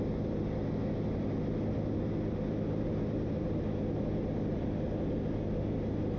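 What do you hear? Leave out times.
Ultralight aircraft engine and propeller droning steadily, heard from inside the cockpit with rushing air.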